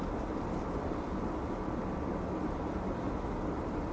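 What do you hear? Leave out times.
Car driving, heard from inside the cabin: steady engine and tyre noise on the road.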